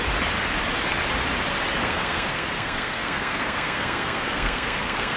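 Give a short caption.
Rainforest ambience: a steady rushing hiss with a thin, high insect trill that comes and goes in long stretches.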